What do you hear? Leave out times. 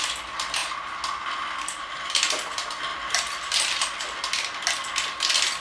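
Marbles rolling and clattering down a plastic marble-run tower.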